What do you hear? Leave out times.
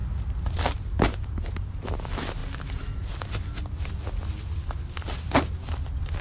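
A spade working into soil and turf to dig a planting hole: irregular sharp knocks and scrapes of the blade, spaced unevenly.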